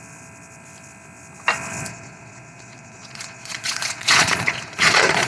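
Trading cards being handled on a table: a single knock a little under one and a half seconds in, then a run of irregular rustling and crinkling over the last two seconds.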